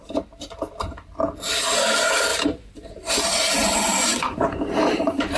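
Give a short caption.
Circle cutter's blade being turned around its pivot on thin paper: a few small clicks.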